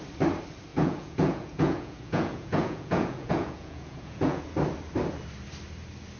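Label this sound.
hammer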